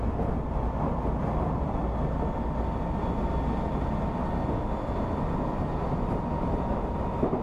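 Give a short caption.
Running sound of an Odakyu 1000 series electric train, car DeHa 1311, heard from inside the car: a steady rumble of wheels on rail with a thin motor whine that rises slowly in pitch as the train picks up speed. A few short knocks from the track.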